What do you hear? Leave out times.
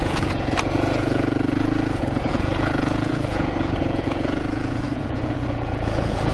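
Honda CRF450X's single-cylinder four-stroke engine running while riding.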